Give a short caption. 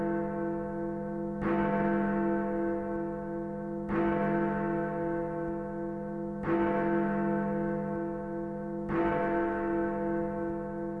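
A clock bell tolling midnight.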